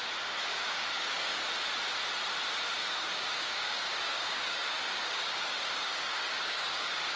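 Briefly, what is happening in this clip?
Cessna T210 in flight, heard through wind buffeting an outside-mounted microphone: a steady, loud rush of airflow over the engine and propeller noise.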